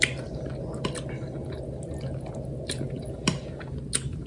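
Close-up wet chewing of cooked chitterlings, with a handful of scattered sharp clicks.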